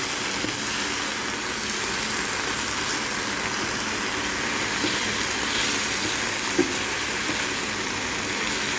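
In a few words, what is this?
frying chicken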